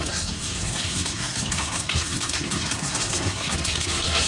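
Egg-battered chicken thigh pieces sizzling and crackling in a pot of hot oil as they are deep-fried; the hiss starts suddenly as the first piece goes in and then holds steady.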